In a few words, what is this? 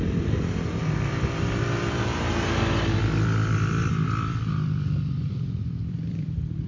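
dirt bike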